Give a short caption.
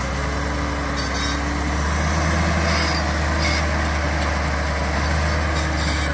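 BEML BD65 crawler bulldozer's diesel engine working under load as the dozer pushes soil with its blade.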